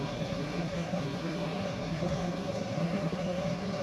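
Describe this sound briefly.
Steady fan whir with a constant hum tone from a Ninja air fryer running on power from an FFpower BP2000 portable power station, which is delivering about 1,500 W.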